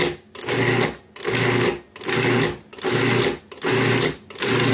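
Food processor pulsed repeatedly, its motor spinning up for about half a second at a time and stopping, about seven pulses in a row, as it mixes the sour cream and egg mixture into flour and cold butter for pie crust dough.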